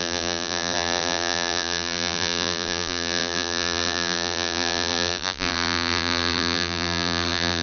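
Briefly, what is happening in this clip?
MIG welding arc from a 110 V H&S Autoshot HSG130 welder running hard (solid) wire under shielding gas, a steady hiss along one pass on a T-joint, with a few brief breaks in the arc.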